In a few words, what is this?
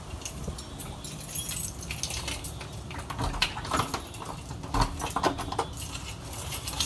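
keys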